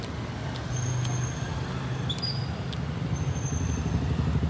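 Steady city street traffic: motor vehicles running with a continuous low rumble, and a few faint, brief high-pitched tones over it.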